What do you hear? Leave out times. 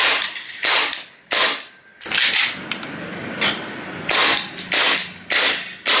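Airsoft gun firing repeatedly into an aluminium drink can.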